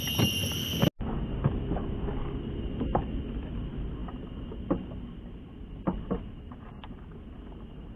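Light handling sounds of a spinning rod and reel while casting a pencil lure: a soft hiss that fades away over a few seconds, with a few faint clicks from the reel.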